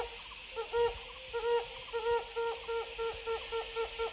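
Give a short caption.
A series of hooting calls over a steady high hiss.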